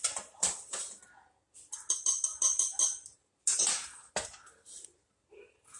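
A metal spoon scooping cooked rice from a stainless steel pot, scraping and clinking against the pot's side as the rice is knocked off onto a ceramic plate. There is a quick run of ringing metal clinks around the middle and sharper knocks a little later.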